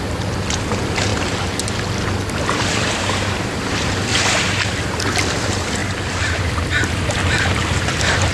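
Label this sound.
passenger train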